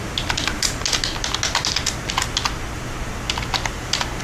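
Typing on a computer keyboard: a quick run of key clicks for the first two or three seconds, then a few scattered keystrokes.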